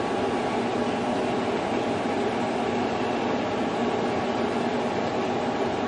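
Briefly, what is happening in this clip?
Steady background noise: an even hiss and hum with a few faint steady tones that do not change.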